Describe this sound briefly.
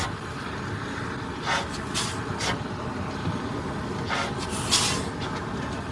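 An 1895 Hornsby-Akroyd hot-bulb paraffin engine turning over slowly after being started by hand on its flywheel: scattered hissing puffs.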